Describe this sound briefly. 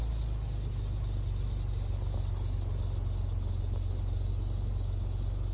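Jeep Wrangler Unlimited driving slowly along a snow-covered trail: a steady, loud, low rumble from the engine and drivetrain over a hiss of road and air noise, swelling briefly a few times as the throttle changes.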